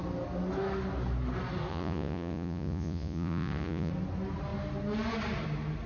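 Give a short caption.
Street traffic on wet roads: a steady low rumble.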